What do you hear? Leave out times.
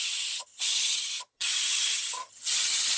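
Pressure cooker's weighted whistle: a click as the weight is set on the vent.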